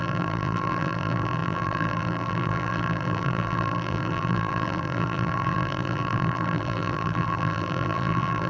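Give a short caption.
KitchenAid Artisan Mini stand mixer running steadily at a raised speed, its motor giving a steady hum and whine as the beater whips creamed butter and sugar while an egg is added.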